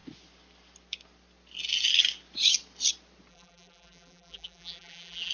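Spring-powered pull-back toy car's motor whirring with a high-pitched buzz as it is wound and let go on the tabletop: one burst of about half a second, then two short ones.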